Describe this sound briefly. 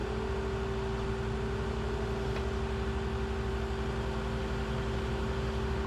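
Skid steer's diesel engine running steadily at working throttle to drive the mounted firewood processor's hydraulics, with a steady tone held over the drone.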